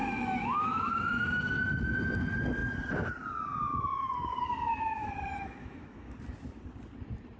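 Siren of a Mercedes Sprinter emergency ambulance on blue lights as it passes and drives away, with engine and road noise underneath. The tone jumps up in pitch about half a second in, rises slowly, then glides down in one long fall and fades out about five and a half seconds in.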